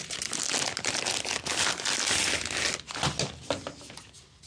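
Plastic packaging crinkling and rustling as it is unwrapped and handled, dense for about three seconds, then thinning to a few scattered rustles and clicks.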